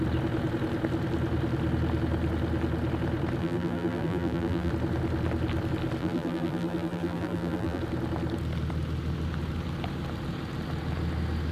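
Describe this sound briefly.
Military light tactical vehicle engines idling steadily.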